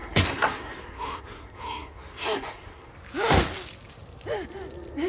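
A man gasping in shock: a few short, ragged breaths with brief voiced catches, the loudest about three seconds in.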